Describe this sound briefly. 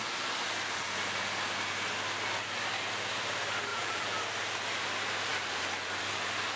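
Engines of several derby combine harvesters running steadily: a low, even engine drone with no sharp impacts.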